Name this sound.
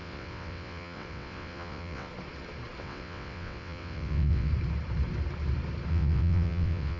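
thunderstorm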